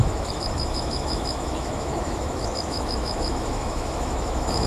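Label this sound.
insects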